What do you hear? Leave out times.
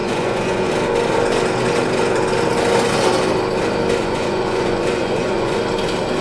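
Small bench drill press running steadily, its motor humming while a small bit drills into a bolt clamped in a vise. A few short clicks come through.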